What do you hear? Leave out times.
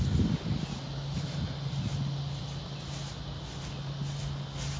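Footsteps on a grass lawn as someone walks, over steady insect chirping.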